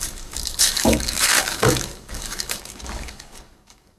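Foil wrapper of a Topps Chrome baseball card pack being torn open and crinkled, loudest in the first two seconds, then quieter rustling.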